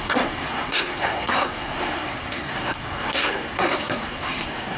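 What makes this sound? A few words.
stir-frying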